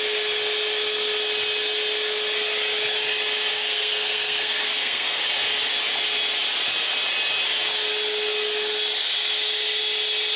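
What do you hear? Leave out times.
Canister wet/dry vacuum cleaner running steadily off a 1000 W power inverter, as the heavy load in a discharge test of a 12 V battery: an even rush of air with a constant hum.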